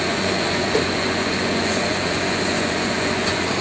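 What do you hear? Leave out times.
Steady mechanical hum of equipment running in a food truck kitchen, with a constant low tone and a faint high whine.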